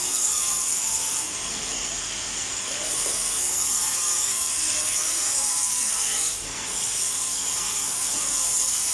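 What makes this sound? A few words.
workshop tool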